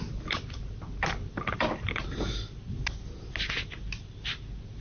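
Light handling of the video camera: a string of about nine irregular sharp clicks and taps as its controls are pressed, in an attempt to pause the recording.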